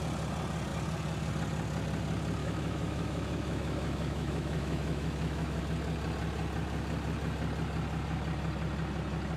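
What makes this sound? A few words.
diesel engine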